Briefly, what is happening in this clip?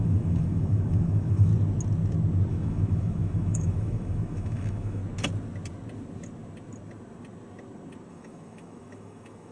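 Car cabin noise.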